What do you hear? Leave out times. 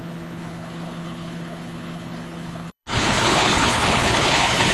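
Sharp microwave oven running with a steady electrical hum made of several even tones.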